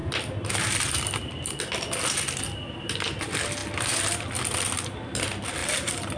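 Plastic alphabet letters clattering and clicking against each other and a plastic basket as a hand rummages through them, with a light rustle of paper slips; the clicks come irregularly.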